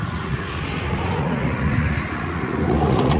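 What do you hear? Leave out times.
Highway road-traffic noise: a steady low rumble of tyres and engines.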